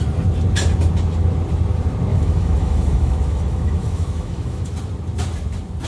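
Inside a JR 485-series limited express carriage at speed: the steady low rumble of the train running on the rails, with a few sharp clicks, fading out near the end.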